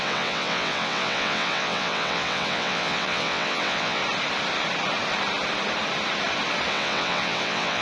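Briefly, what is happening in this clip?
Rain falling steadily, an even hiss of water with no single drops or other sounds standing out, starting abruptly a moment in.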